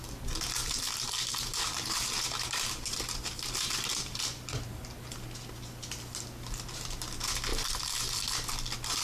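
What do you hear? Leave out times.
Hands flipping and shuffling through a stack of Bowman Chrome trading cards, the stiff glossy cards sliding and clicking against each other in bursts of rustling, with a few sharp taps as cards are set down on the pile. A low steady hum runs underneath.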